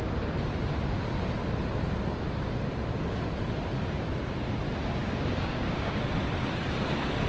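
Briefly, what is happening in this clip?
Ocean surf washing onto a sandy beach in a steady rush of waves, with wind blowing across the microphone.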